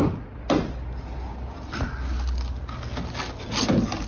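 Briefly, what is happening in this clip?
Screwdriver jabbed into a van's rusted outer sill.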